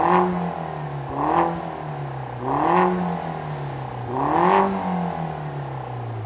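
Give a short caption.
BMW F20 116i's 1.6-litre turbocharged four-cylinder engine revving through an aftermarket cat-back exhaust with the car standing still.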